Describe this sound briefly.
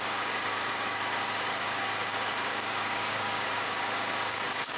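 Electric arc welder running a long weld on car floor-pan steel: a continuous buzzing crackle with a steady hum under it, changing a little in tone a few times.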